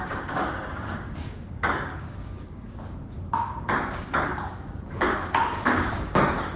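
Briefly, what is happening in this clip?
Table tennis ball clicking back and forth between rubber paddles and the tabletop in a rally.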